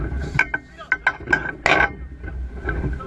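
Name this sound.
fishing reel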